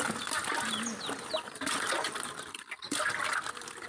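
Freshly caught fish being handled in a woven bamboo basket and a pot of water: a few scattered wet slaps and splashes, with a few short bird chirps in the background.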